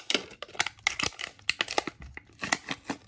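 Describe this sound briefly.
Plastic wrapping torn and crinkled off a Toy Mini Brands capsule ball.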